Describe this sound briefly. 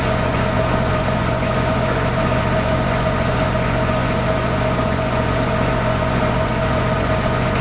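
Engine idling steadily: a constant low hum with a thin, steady whine above it.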